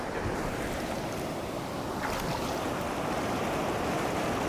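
Ocean surf breaking and washing up a sandy beach, a steady rush of water that grows a little louder near the end.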